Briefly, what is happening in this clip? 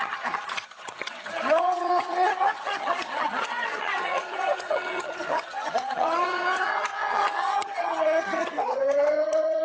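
A man and a woman laughing hard and long at a joke, with hand claps through the laughter.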